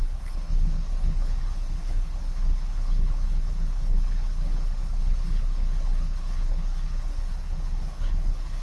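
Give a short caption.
Steady low machinery drone of a ship's workshop, with a few faint metallic clicks as a spanner tightens the nut on the plug fitted to a fuel valve's return line on the test bench.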